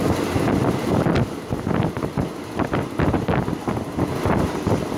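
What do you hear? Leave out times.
Passenger train running at speed, heard at an open carriage window: a steady rumble with a rapid, irregular clatter of knocks from the running gear, and wind buffeting the microphone.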